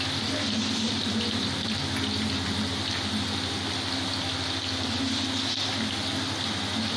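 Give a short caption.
Besan-coated okra deep-frying in hot oil: a steady sizzle of bubbling oil with a low hum underneath.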